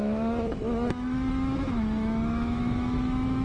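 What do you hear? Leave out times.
Motorcycle engine pulling away under throttle.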